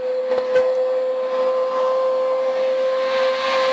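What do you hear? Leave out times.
Sport motorcycle passing at full throttle: a high, steady engine note climbing slightly as it approaches.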